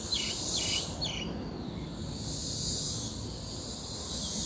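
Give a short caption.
Steady high-pitched insect drone.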